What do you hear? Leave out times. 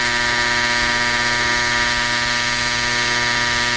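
AC TIG welding arc on aluminium buzzing steadily, held continuously through a single weld run without breaking.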